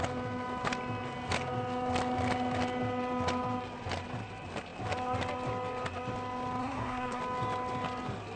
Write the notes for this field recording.
Protesting against a gold mining project that threatens Rosia Montana.